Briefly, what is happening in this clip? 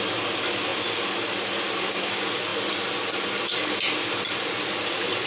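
Spiced vegetables sizzling steadily in hot mustard oil in a cooking pot.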